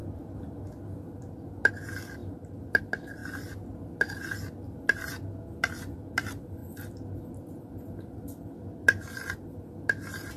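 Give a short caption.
Small kitchen knife slicing gulaman jelly into thin strips, its blade tapping against a plate in sharp, irregular clicks.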